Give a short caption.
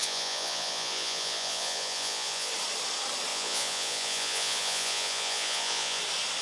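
Steady, even background hiss of forest ambience, with a faint click or two.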